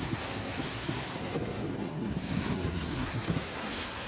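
Wind buffeting the microphone: a loud, steady rushing with gusty rumbling in the low end that swells around the middle.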